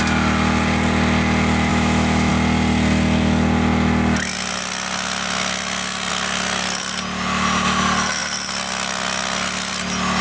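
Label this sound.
hammer drill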